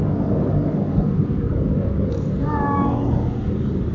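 A toddler's brief high-pitched vocal sound about three seconds in, over a steady low outdoor rumble.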